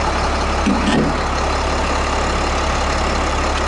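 International 4300's DT466 inline-six diesel idling steadily.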